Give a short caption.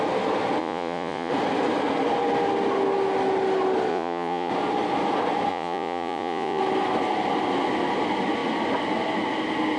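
Electric commuter train braking to a stop at a station, heard from inside the car: the running noise and motor tones fall in pitch and fade, over a steady high squeal.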